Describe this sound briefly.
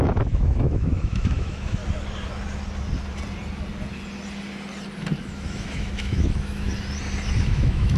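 Loud low rumble that swells and fades, over faint rising and falling whines of electric RC touring cars lapping the track.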